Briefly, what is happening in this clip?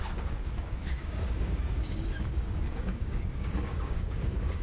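Freight cars of a slow manifest train rolling past: a steady low rumble with wheels clacking over the rail joints and a few brief high-pitched wheel squeals.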